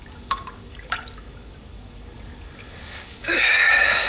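Water in a foam-filled bathtub: a few small drips, about half a second and a second in, over a quiet background. About three and a half seconds in comes a louder breathy rush lasting about a second.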